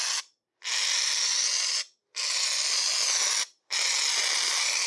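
Aerosol can of Gillette shaving foam spraying in loud hissing spurts, each lasting about a second or more, broken by short pauses.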